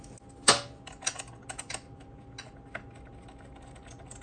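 Light metal clicks and ticks from an 8 mm socket wrench being worked on the bolt that holds the rear-wheel ABS sensor. One sharp click comes about a second in, followed by a string of fainter, irregular ticks.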